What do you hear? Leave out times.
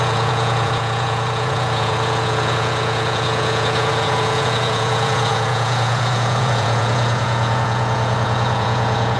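Detroit Diesel engine of a fire engine idling steadily.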